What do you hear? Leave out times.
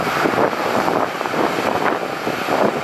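Shantui DH17C2 crawler bulldozer's diesel engine working under load as it pushes dirt.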